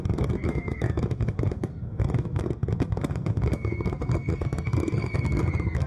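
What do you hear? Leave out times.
Aerial firework shells bursting in a rapid, unbroken barrage of bangs and crackles, the dense close-packed explosions of a show's finale.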